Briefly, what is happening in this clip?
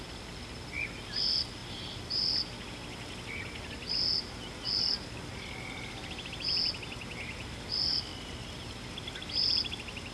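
Outdoor wildlife ambience.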